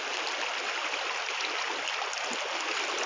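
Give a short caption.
Fast-flowing river water running over rocks at the bank: a steady hiss of moving water.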